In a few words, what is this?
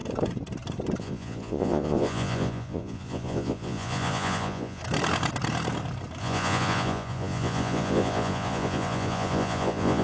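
gyrocopter engine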